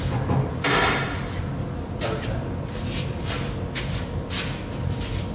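Chevrolet Silverado rear crew-cab door being worked on its hinges: one sharp metallic clank with a short ringing tail about half a second in, then a run of lighter knocks and clicks.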